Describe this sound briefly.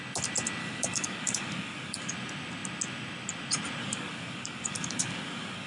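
Typing on a computer keyboard: sparse, irregular keystroke clicks, some in short quick runs.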